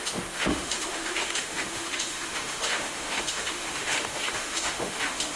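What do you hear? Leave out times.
Mechanical clock ticking with a quick, even beat.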